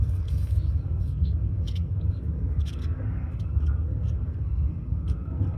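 Steady low background rumble, with a few faint light clicks.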